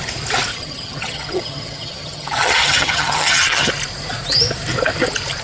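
Shallow pond water splashing and sloshing in irregular bursts, the biggest about two and a half to three and a half seconds in, with a faint steady high tone behind it.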